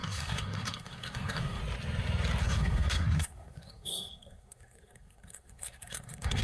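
Plastic packaging crinkling and rustling as a part is unwrapped by hand, over a loud low rumble that cuts out abruptly about three and a half seconds in, leaving only faint crinkles before the rumble returns near the end.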